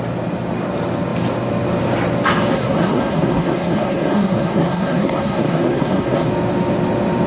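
Steady hum and hiss of a running thermal desorption unit with its stainless steel rotary dryer, with a few faint held tones under the noise. There is a faint click about two and a half seconds in.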